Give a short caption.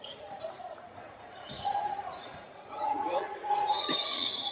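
Basketball bouncing on a hardwood gym floor, a few separate bounces, with players' voices echoing in the large gym.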